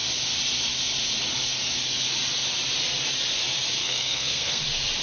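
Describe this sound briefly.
CNC plasma cutter torch cutting 5 mm steel plate: a loud, steady hiss from the plasma arc and air jet, with a low steady hum underneath.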